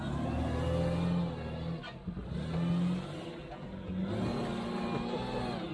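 Unimog 404's petrol straight-six engine labouring as the truck climbs over a sand mound, its pitch rising and falling as the throttle is opened and eased, with a brief dip about two seconds in.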